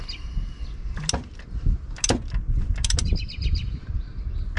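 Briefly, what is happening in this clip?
A hand ratchet and socket on a temporarily fitted crankshaft bolt, turning the engine by hand to line up the timing marks. It makes scattered metallic clicks and clanks.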